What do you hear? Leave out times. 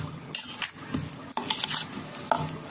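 Metal spoon stirring and scraping in a stainless steel bowl, working a wet curd-and-spice marinade into raw chicken legs.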